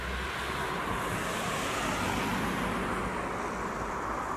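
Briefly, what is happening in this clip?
Strong wind rushing through tree branches, swelling and easing.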